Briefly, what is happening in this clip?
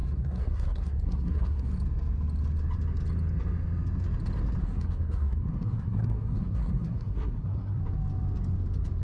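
A vehicle engine and road and wind noise at track speed during a lap: a loud, steady low drone that shifts in pitch now and then as the speed changes.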